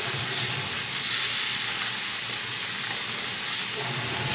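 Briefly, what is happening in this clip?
Water at a rolling boil in a stainless steel pot, bubbling steadily, while metal tongs stir and lift noodles. The tongs give off sharp clicks and scrapes against the pot at irregular moments.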